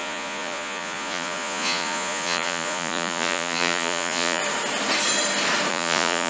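Locomotive-hauled passenger train rolling in behind an electric locomotive, wheels clicking over rail joints and pointwork with some wheel squeal, growing louder as it draws near.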